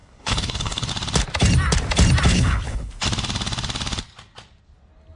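Airsoft rifle firing on full auto: a fast, even rattle of shots lasting about four seconds, loudest in the middle.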